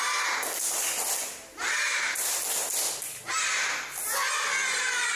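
A class of young schoolchildren shouting a chant together in four loud bursts, with sharp hand claps and thumps among them.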